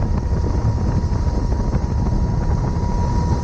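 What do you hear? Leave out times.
Helicopter in flight heard from on board.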